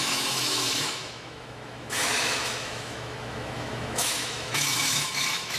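Bare motorcycle rear rim, from a 1998 Honda Shadow VT750, spinning on a wheel stand. It gives a hissing rush in four bursts of about a second or less each, over a steady low hum.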